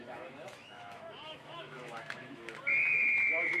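An umpire's whistle blows one long blast of about a second near the end, a single steady note sagging slightly in pitch. Before it come indistinct shouts and voices and a couple of sharp knocks.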